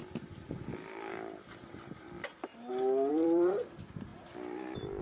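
Animal cries at a spotted hyena kill: drawn-out pitched calls, the loudest about three seconds in and rising in pitch, with scattered short knocks between them.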